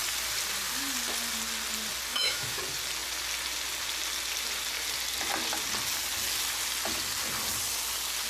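Marinated beef sirloin slices frying in oil in a hot wok, a steady sizzle. A single sharp metallic clink rings out about two and a half seconds in, and a metal spatula stirs the meat in the second half.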